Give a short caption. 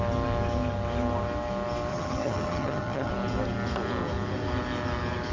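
VVRC 20cc gasoline twin engine of a radio-control model airplane running steadily in flight.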